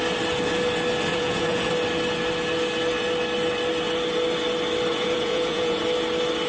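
C6151 engine lathe running with its chuck spinning at speed: a steady mechanical hum with a constant mid-pitched whine.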